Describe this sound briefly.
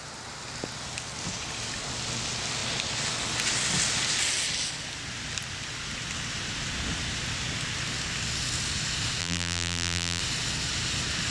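Rain falling steadily on a flooded street.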